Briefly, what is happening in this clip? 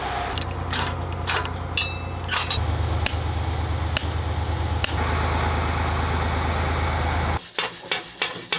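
A steady, loud machine hum with a low drone.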